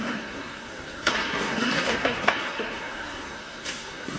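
Welded steel plates clanking as they are handled: a sharp metal clank just over a second in that rings away briefly, a lighter clink about a second later and a faint one near the end.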